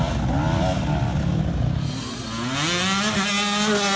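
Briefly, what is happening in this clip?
Enduro dirt bike engines revving hard and unevenly on steep hill climbs, the pitch wobbling up and down as the throttle is worked.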